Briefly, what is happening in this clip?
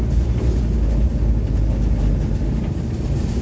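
VW T4 Transporter van's engine and road noise, heard inside the cab while driving.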